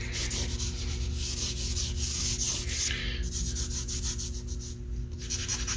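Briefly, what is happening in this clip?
Vine charcoal scratching across drawing paper in a run of short, uneven shading strokes.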